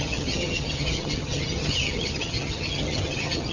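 Small birds chirping and twittering, short high calls over a low rumble.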